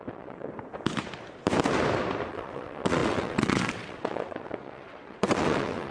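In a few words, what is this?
firework battery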